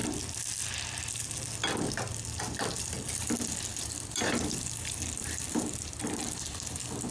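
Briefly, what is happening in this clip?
Kavum batter sizzling in a small steel pan of hot oil.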